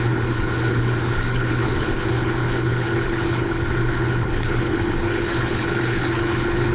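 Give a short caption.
Motorcycle engines running steadily at cruising speed on the road.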